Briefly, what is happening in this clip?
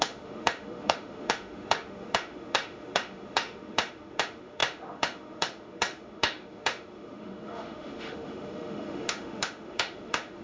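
Hammer striking a red-hot bar of cable Damascus steel on an anvil while forging out a rapier blade.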